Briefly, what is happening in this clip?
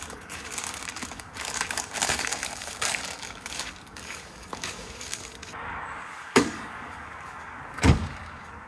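Rustling and handling noises of camp gear being moved about.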